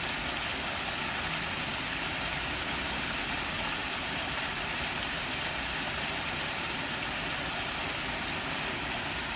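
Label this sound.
duckling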